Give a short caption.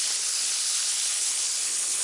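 Loud, steady hiss of steam from the steam locomotive, starting suddenly.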